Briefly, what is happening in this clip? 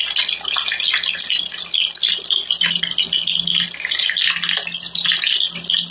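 Chicken drumsticks deep-frying in hot oil in a kadai, sizzling steadily with many small crackling pops.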